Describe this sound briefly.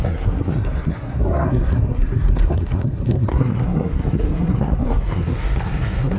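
Heavy wind buffeting the microphone of a camera riding on a moving mountain bike, with scattered clicks and knocks through it.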